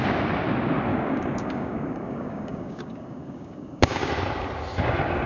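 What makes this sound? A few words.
fireworks cake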